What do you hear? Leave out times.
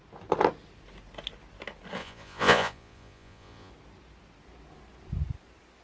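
A few sharp clicks and taps of small miniature figures being handled over a clear plastic box.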